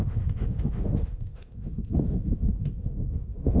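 Wind buffeting the microphone in an uneven low rumble, with scattered light taps and clicks throughout.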